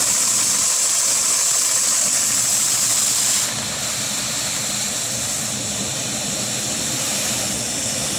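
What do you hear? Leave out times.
A Lego vacuum engine idling slowly, its flywheel turning, with the steady rush and high whine of the vacuum suction that drives it covering the sound.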